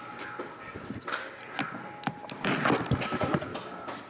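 Hands opening a Panini Plates & Patches trading-card box: a handful of short knocks and scrapes as the box is handled and its lid lifted.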